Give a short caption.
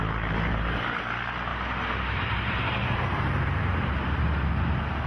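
Road traffic: engines of cars and work trucks running and passing, with tyre noise. The level and mix change abruptly a few times.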